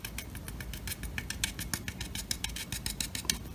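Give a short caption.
Paintbrush dabbing and stippling oil paint onto a plastic scale model.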